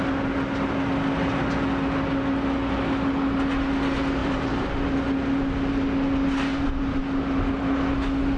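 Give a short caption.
Boeing 767-300 twin jet engines running steadily through its landing and rollout.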